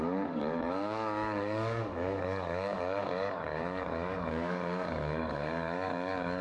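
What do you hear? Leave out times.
Engine and propeller of an Extreme Flight 85-inch Extra 300 EXP radio-controlled aerobatic model airplane, the throttle constantly rising and falling as it holds nose-up hovers.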